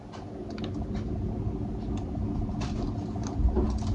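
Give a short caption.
Hands working damp fabric.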